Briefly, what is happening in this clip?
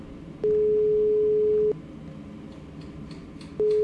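Telephone ringback tone as a call rings unanswered before going to voicemail.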